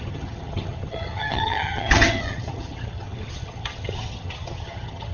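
Domestic rooster crowing once, about a second in, lasting under two seconds.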